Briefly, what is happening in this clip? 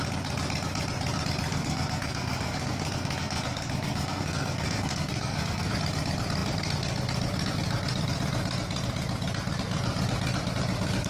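Harley-Davidson V-twin motorcycle engine running steadily with a low rumble.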